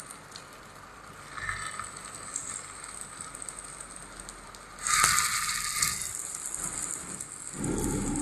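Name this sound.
frying eggs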